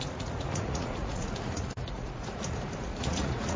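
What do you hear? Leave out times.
Rain dripping onto a porch, recorded and layered so that many separate drops tick over a steady hiss of rain.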